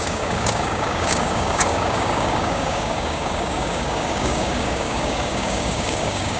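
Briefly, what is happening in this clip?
Steady street traffic noise from vehicles on wet roads.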